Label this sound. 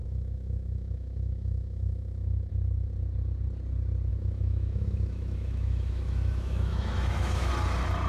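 car engine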